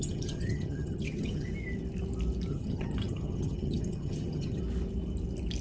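Chicken broth poured from a carton in a thin stream into a skillet of curry chicken, trickling and dripping into the liquid in the pan.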